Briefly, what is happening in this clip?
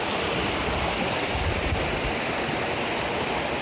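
Mountain creek running over rocks: a steady, even rush of water.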